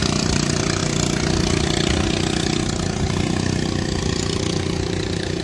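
A boat engine idling steadily, with an even low running note that holds throughout.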